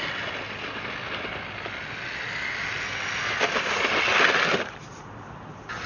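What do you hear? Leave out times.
Brushed electric motor and gear drivetrain of a 1:16 four-wheel-drive RC drift car whining as it is driven, the pitch rising and falling over and over as it speeds up and slows through its passes.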